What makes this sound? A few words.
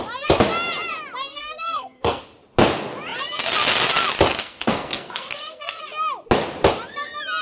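firework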